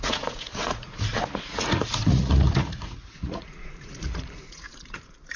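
Water running from a plastic water jug's spigot over a skinned, gutted snowshoe hare carcass as it is rinsed, splashing and dripping onto the ground. The pouring is heaviest in the first three seconds, then lighter.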